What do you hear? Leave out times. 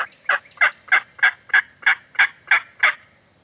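Wild turkey yelping.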